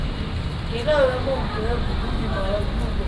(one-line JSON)
{"title": "Nangan Township, Taiwan - In the Street", "date": "2014-10-14 15:49:00", "description": "In the Street, small village", "latitude": "26.16", "longitude": "119.95", "altitude": "9", "timezone": "Asia/Taipei"}